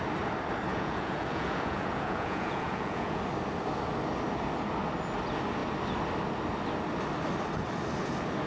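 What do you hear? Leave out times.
Steady roar of airliner jet engines running at taxi power, an even rumble with no breaks.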